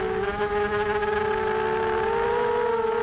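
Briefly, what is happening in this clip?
Racing quadcopter's four EMAX MT2204 2300KV brushless motors spinning 5-inch propellers, heard from the action camera on board: a loud, steady whine whose pitch wavers up and down with the throttle as it flies, over a hiss of rushing air.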